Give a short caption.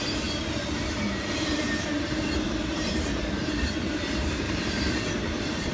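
Intermodal freight train of trailers and containers on flatcars rolling past at close range: a steady rumble and clatter of steel wheels on the rails.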